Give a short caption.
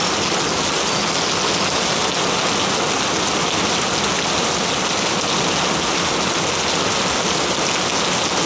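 Gentle rain falling steadily: an even hiss of rain with many small drop ticks, unchanging throughout.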